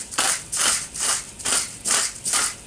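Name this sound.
pepper mill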